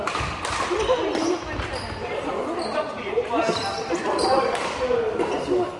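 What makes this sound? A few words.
badminton racket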